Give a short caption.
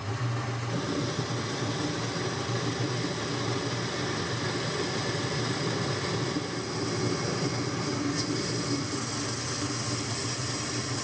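Boxford metal lathe running steadily while turning down the diameter of a workpiece supported on a live centre.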